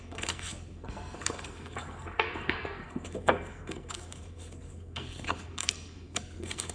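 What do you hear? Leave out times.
Polymer banknotes and a cash binder's plastic sleeve being handled: a run of soft rustles and small clicks over a low steady hum.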